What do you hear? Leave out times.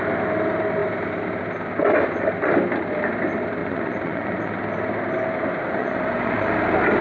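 Diesel engines of a hydraulic excavator and a loaded dump truck running steadily while soil is dumped into the truck's steel bed.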